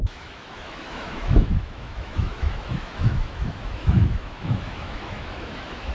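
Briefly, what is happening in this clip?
Strong gusty wind buffeting the microphone in irregular blasts.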